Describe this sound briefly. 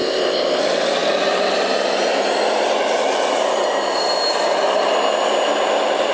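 Scale RC construction model at work: its electric drive motors and hydraulic pump whirring steadily.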